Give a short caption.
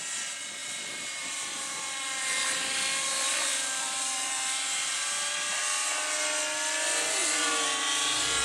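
JR Vibe 50 radio-controlled model helicopter in flight, its engine and rotor whine rising and falling in pitch as it manoeuvres.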